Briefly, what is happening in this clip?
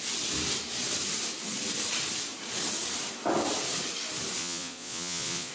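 Paint roller on an extension pole rolling over a wall in repeated strokes, a rhythmic swish that swells and fades with each pass, with a couple of sharper knocks along the way.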